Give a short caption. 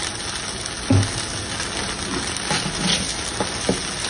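Beaten eggs sizzling in a hot cast iron skillet.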